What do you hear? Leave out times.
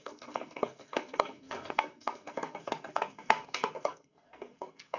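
Spoon beating a thick flour-and-water pakora batter in a plastic tub, with rapid wet slaps and clicks against the tub.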